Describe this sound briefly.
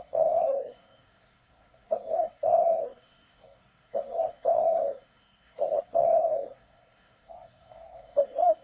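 Spotted dove (tekukur) cooing.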